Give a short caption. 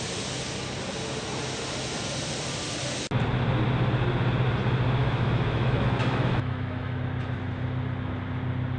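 Steady hangar background noise.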